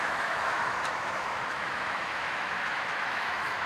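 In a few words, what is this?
vehicle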